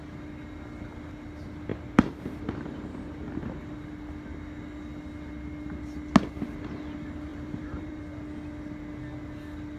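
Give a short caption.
Fireworks going off.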